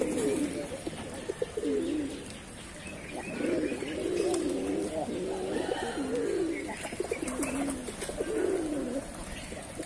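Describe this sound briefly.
A flock of domestic pigeons cooing continuously, many low coos overlapping one another, with a few faint sharp clicks.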